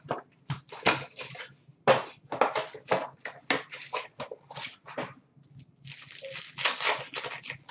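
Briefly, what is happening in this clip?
Trading card pack wrappers being torn open and handled: irregular crinkling and crackling.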